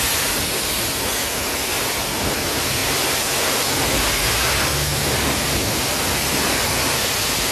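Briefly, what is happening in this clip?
Self-serve car wash high-pressure wand spraying water onto a car, a steady hiss of spray.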